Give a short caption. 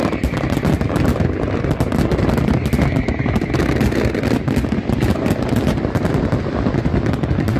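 Aerial firework shells bursting continuously, many overlapping bangs with the crackle of their stars over a steady rumble, with no pause.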